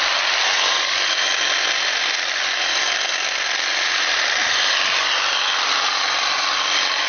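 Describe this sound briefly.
Cordless electric hedge trimmer running continuously as its blades shear through thuja foliage.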